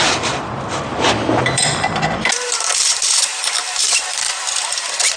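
Ratcheting socket wrench with a 9/16-inch socket clicking in short, irregular runs as bolts on a golf cart's front end are loosened.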